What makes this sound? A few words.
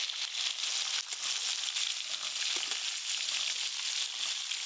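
frying fish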